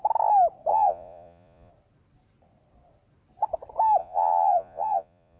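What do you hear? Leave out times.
Female spotted dove cooing.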